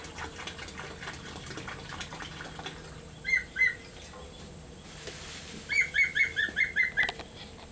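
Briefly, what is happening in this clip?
Black-and-white hawk-eagle giving runs of short, high chirping calls, one quick run of about seven notes, with short bursts of wing flapping between them.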